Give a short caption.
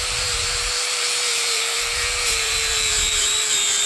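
Angle grinder working steel.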